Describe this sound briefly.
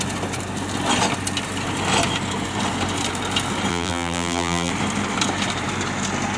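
Mahindra Arjun 605 DI tractor's diesel engine running steadily under load while driving a rotavator through dry soil, with scattered sharp clicks and knocks over the churning.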